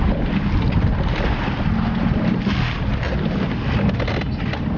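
Wind blowing across the microphone on an open boat, a steady low rumbling noise.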